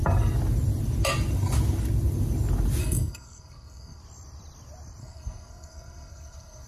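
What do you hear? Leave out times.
A metal spoon clinking against a glass mixing bowl as flour is added, a few sharp clinks over a low steady rumble.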